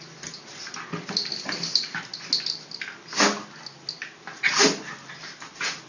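A small dog and a cat play-fighting on a tile floor: a run of short scrabbling and scuffling clicks from paws and claws, with two louder short rushes of noise about three and four and a half seconds in.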